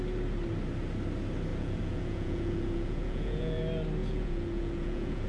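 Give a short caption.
Backhoe's diesel engine running steadily under load with a steady hydraulic whine, heard from inside the cab as the boom and bucket work in the trench.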